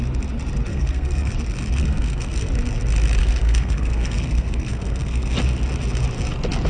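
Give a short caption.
Steady low engine and road rumble of a moving car, heard from inside the cabin through a dashboard camera, with a few faint clicks.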